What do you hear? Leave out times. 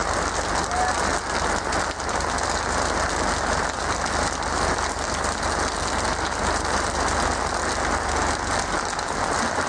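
Steady tropical rain falling and splashing on surfaces, an even hiss that keeps up throughout.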